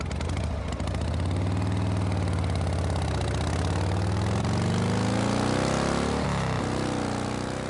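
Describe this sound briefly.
Motorcycle engine idling steadily.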